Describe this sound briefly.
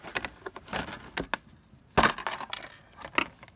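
Metal craft die set in its card packaging being handled on a desk: a run of clicks and rustles.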